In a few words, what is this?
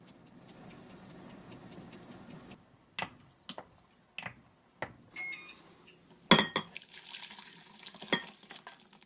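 vehicle and dishes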